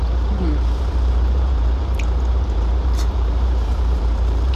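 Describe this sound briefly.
Steady low rumble of an idling truck engine heard inside the cab.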